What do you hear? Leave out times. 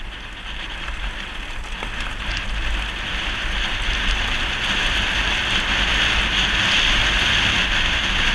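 Wind buffeting a helmet-mounted GoPro's microphone as a mountain bike rides fast down a dirt trail.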